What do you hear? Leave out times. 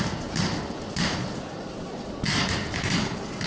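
Irregular knocks and thuds of bread loaves and plastic crates being handled as hot loaves are packed into crates.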